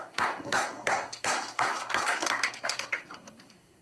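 A small group of people applauding briefly: loud, evenly spaced hand claps about three a second, with fainter scattered claps mixed in, thinning out and dying away after about three seconds.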